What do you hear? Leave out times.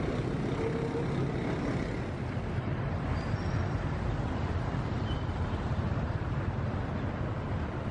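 Steady road noise of a moving car: a continuous low rumble of engine and tyres with a wash of wind and traffic.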